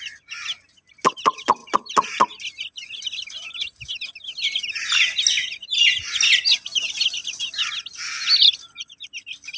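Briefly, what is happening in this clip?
Baby chicks peeping in quick, high chirps throughout.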